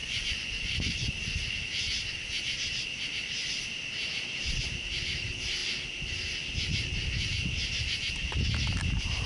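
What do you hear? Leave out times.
Night chorus of crickets and other singing insects.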